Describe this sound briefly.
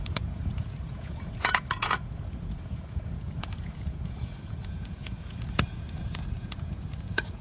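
Campfire crackling with scattered sharp snaps, and a metal spoon clinking and scraping against a pot as the chili in it is stirred.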